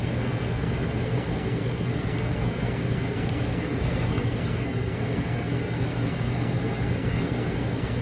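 A steady low machine hum with a strong low tone and fainter higher tones above it, with a sharp click right at the end.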